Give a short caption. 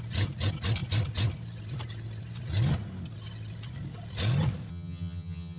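1990 Dodge W250 pickup's engine revving in pulses as its tractor-tire wheels spin in deep snow without traction, the truck stuck.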